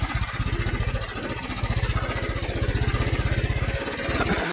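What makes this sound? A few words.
motorcycle engine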